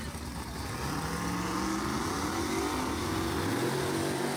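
Drag race car's engine revving up for a burnout: a low rumble that rises steadily in pitch from about a second in, then holds at high revs.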